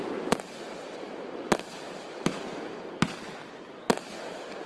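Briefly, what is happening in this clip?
Aerial consumer fireworks going off: a run of sharp, irregularly spaced bangs from shells bursting, over a continuous noisy background.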